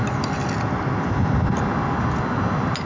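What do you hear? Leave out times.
Hot oil sizzling in a frying pan over a biomass gasifier burner, with a steady rushing sound.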